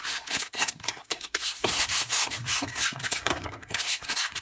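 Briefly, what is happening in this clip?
Rapid, irregular scrubbing strokes on the wet mesh shroud of a Dyson DC41 cyclone assembly, a raspy rubbing sound.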